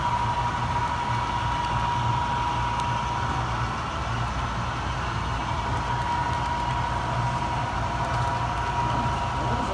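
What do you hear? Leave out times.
HO scale model freight train running, empty hopper cars rolling along the track with a steady rumble and low hum, and a steady high whine.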